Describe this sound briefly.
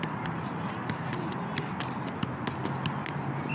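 Soccer ball being juggled.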